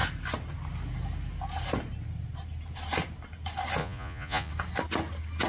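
Knife chopping green stalks on a wooden chopping block: sharp, irregularly spaced chops about one or two a second.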